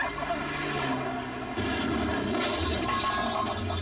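Car traffic on a road: a steady engine hum with a loud rushing noise of a vehicle going by that swells about halfway through and eases near the end.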